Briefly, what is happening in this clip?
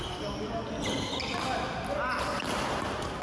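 Badminton doubles rally in a large echoing sports hall.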